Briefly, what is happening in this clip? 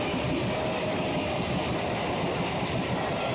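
ICF-built electric multiple unit (EMU) local train passing close at speed.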